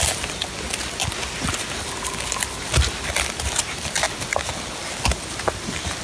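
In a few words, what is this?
animal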